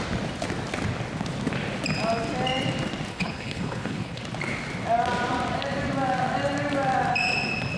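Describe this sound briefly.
Several handballs bouncing on a hardwood gym floor as a group of players dribble while running, mixed with overlapping chatter and calls from the players in a large gym.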